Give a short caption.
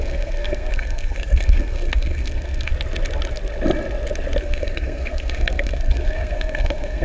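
Underwater sound picked up by a submerged camera over a shallow reef: a steady, muffled rumble of moving water with many scattered faint clicks and crackles.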